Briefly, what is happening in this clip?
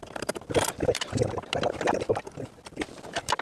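Wrench clinking and scraping on metal rudder-post hardware as a nut is worked loose: a run of sharp clicks and knocks.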